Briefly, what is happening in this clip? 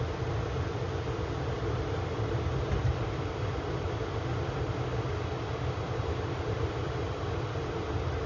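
Steady driving noise heard inside the cabin of an Opel Rocks-e electric microcar on the move: an even low rumble with no engine note.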